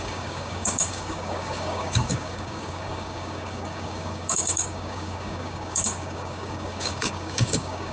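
Scattered clicking at a computer, in small groups: a pair about a second in, a quick run of three or four around five seconds, and a few more near the end. A faint steady hum runs underneath.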